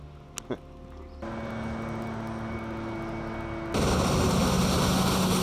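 Steady mechanical drone in two edited clips. About one and a half seconds in, a moderate hum with a few held tones starts abruptly. From about three and a half seconds in, a much louder drone with hiss and a low hum takes over, then cuts off suddenly near the end.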